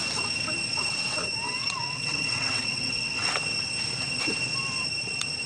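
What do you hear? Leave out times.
Outdoor ambience: a steady high insect drone throughout.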